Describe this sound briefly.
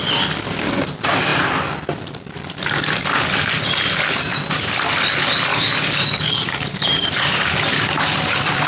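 Hand-crumbling of roasted dirt blocks: dense, irregular crackling as the dry lumps break apart and their crumbs and grains fall into a basin of water. Short high bird chirps come in scattered clusters behind it.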